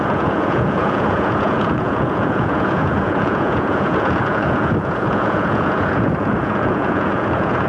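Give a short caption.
An open Model T Ford heard from on board while driving: its engine runs under a steady rush of wind buffeting the microphone.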